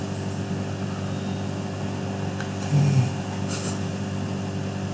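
Steady electrical hum and room noise, with a short rubbing noise about three seconds in and a fainter one just under a second later.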